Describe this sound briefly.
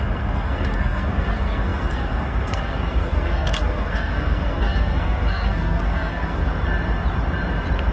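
Norfolk Southern mixed freight train rolling past with a steady low rumble. Faint high, thin squealing tones run through it, and there are occasional sharp clicks.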